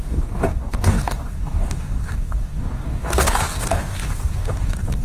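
Water sloshing and splashing against a fishing kayak, with a louder splash about three and a half seconds in, over a steady low wind rumble on the microphone.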